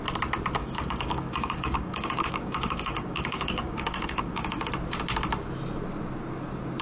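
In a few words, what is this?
computer keyboard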